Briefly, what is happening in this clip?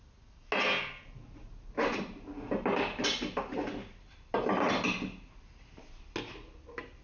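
Evolution R210SMS+ sliding mitre saw. First a few knocks and clatter as work is set against the fence.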